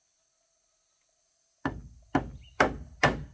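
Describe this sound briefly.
Hammer blows on wood, most likely nailing floor boards or trim strips.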